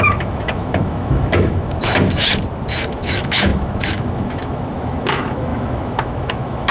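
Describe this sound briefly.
Cordless drill working the tail-light screws in short bursts, with a string of irregular sharp clicks and brief mechanical whirs.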